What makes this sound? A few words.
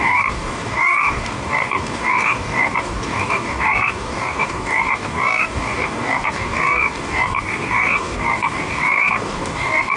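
frog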